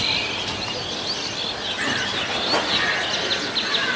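Small birds chirping and calling in the background, turning into a quick run of repeated high chirps, several a second, from about three and a half seconds in.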